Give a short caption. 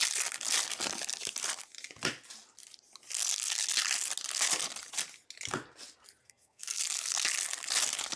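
2023 Bowman baseball card pack wrappers being torn open and crinkled by hand, one pack after another.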